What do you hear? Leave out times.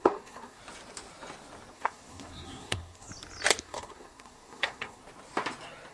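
Scattered light clicks and knocks from handling blue hook-up plugs and cables at a shore-power bollard, with a few faint bird chirps.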